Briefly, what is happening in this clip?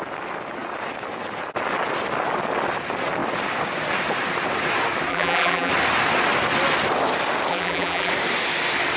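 Water rushing and splashing along the hull of a moving boat, mixed with wind on the microphone.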